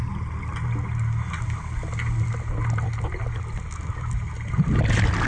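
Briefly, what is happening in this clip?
Scuba regulator breathing heard underwater through a GoPro housing.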